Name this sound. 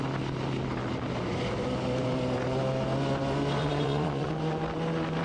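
motorcycle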